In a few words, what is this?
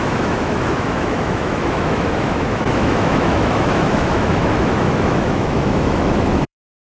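waterfall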